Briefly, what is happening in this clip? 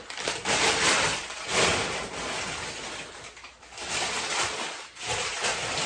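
Crumpled packing paper rustling and crinkling in several long surges as it is pulled out of a cardboard box to unwrap glassware.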